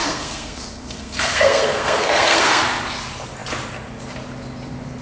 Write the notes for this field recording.
El silencioso cocodrilo del petit zoo produce a veces una especie de bufido repentino. También como respuesta cuando se trata de interaccionar con él.